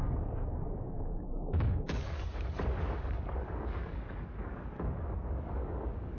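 Explosions: a deep rumbling blast starts at once, a sharper, louder blast follows about one and a half seconds in, then crackling and a rumble that slowly dies down.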